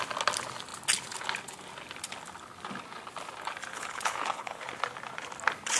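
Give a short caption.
Irregular crackling and crunching of a child's bicycle and its plastic training wheels rolling over asphalt strewn with dry fallen leaves.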